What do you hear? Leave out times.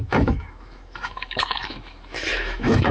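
Slide-out wooden slatted bed frame being pulled out by hand.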